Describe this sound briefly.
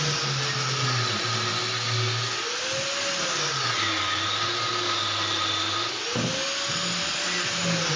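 Small electric angle grinder running as it grinds through the side of a fan motor's casing. Its pitch sags and recovers again and again as the disc bites into the metal and eases off.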